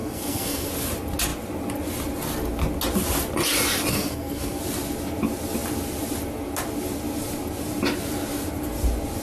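A woven rag rug being tugged in short pulls across a tiled floor and under a wooden door by a cat's paws: scattered rustles, scrapes and light knocks, the loudest about three seconds in, over a steady low hum.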